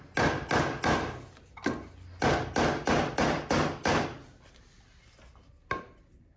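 Soft-faced mallet striking the cylinder head of a 2005 Yamaha R1 inline-four engine to break it loose from the old head gasket. About a dozen sharp blows come in two quick runs of about three a second, then a pause and a few more near the end.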